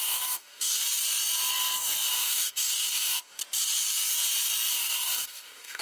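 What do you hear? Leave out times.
A small hollowing tool cutting into wood spinning on a Laguna Revo 1836 lathe.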